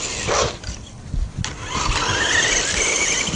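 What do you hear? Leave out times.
Radio-controlled Team Losi JRX-T truck's brushed electric motor and gears whining, the pitch falling and rising as the throttle is worked, over a low rumbling noise.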